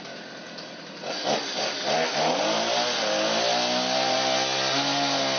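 Gas chainsaw's two-stroke engine idling, then revved up about a second in and held at high revs as it cuts into a Christmas tree.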